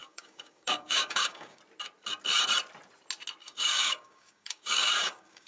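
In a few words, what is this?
file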